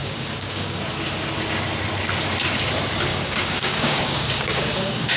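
Spoon and fork clicking against a ceramic plate of noodle soup: several short, sharp clicks over a steady background hum.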